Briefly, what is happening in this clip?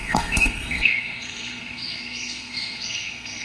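Small birds chirping in repeated bouts of quick notes.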